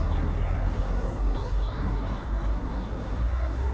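Outdoor ambience: a steady low rumble, with a few faint, short bird chirps near the start and again about one and a half seconds in.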